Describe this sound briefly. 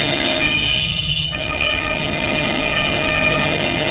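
CNC router spindle running with a steady high whine while a V-bit carves into a hardwood board.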